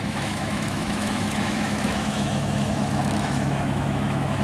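Motorboat engine running steadily with a low, even hum, growing slowly louder as the boat passes.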